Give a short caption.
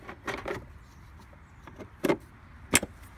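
Scattered sharp plastic clicks and knocks as a gloved hand handles the plastic underhood fuse and relay box cover.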